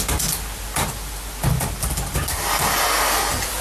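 Computer keyboard being typed on: a run of irregular keystroke clicks, with one louder key strike a little before the middle.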